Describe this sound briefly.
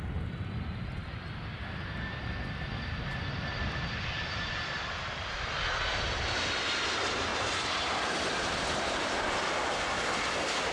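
Boeing 767-300ER jet airliner landing: its twin GE CF6-80C2 turbofans run with a whine that falls slightly in pitch as it passes. After touchdown the engine noise swells into a louder rush of reverse thrust during the rollout.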